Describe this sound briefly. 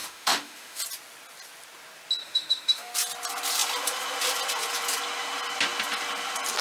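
Kitchen clatter of dishes and cutlery being handled, with sharp, irregular clinks of a bowl and spoon scattered throughout.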